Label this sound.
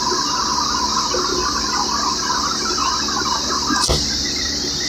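room tone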